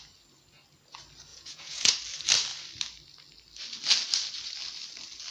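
Large plastic bottle packed with frozen flaky ice crackling and crinkling as it is gripped and turned in the hands: several sharp crackles, the loudest about two, two and a half and four seconds in.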